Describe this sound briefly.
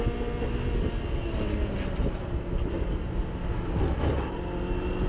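Mazda MX-5 race car's four-cylinder engine heard from the onboard camera.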